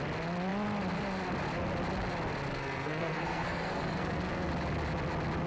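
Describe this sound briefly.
Blade 350 QX quadcopter's brushless motors and propellers humming steadily, heard close up through the onboard camera.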